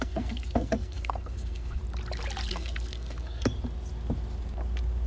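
Water sloshing and splashing around a small fishing boat, with scattered short knocks and clicks, over a steady low rumble.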